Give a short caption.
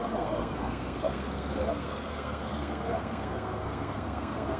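Hoofbeats of a four-pony team pulling a marathon carriage, with people's voices and calls in the background.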